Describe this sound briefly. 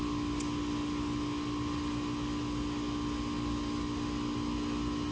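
Steady hum: several held tones over a low rumble, unchanging in level.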